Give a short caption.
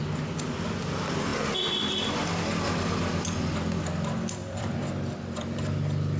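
Road traffic passing close by: vehicle engines rising and fading one after another, with a few small sharp clicks.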